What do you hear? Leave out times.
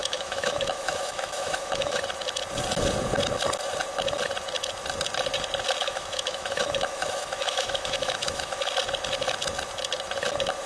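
Hurricane-force wind and rain heard from inside a vehicle: rain and spray pelting the windshield and body in a dense rattle over a steady hum.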